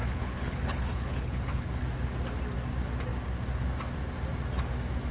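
Mobile crane's diesel engine running steadily with a low drone, with a few faint, irregular ticks over it.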